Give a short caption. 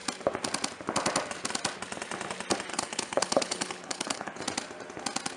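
Paintball markers firing in rapid strings of shots, several players at once.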